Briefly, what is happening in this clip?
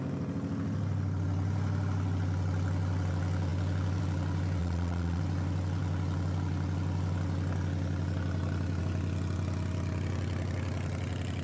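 2014 Ford Coyote 5.0 L V8 on its first start, running through open exhaust manifolds.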